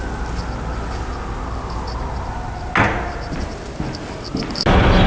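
A quiet indoor hush with faint ticking, broken about two and a half seconds in by a single sharp knock with a short echo: a door shutting in a hallway. Near the end a steady rush of outdoor noise cuts in abruptly.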